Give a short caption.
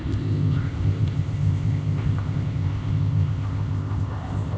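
Large diesel engine running steadily at idle, a constant low hum.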